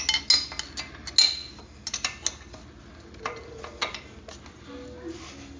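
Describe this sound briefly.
Steel box-end spanner clinking on a Shovelhead cylinder head bolt as the bolt is loosened a turn and the spanner is refitted.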